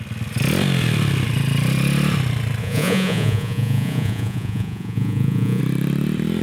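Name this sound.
motorcycle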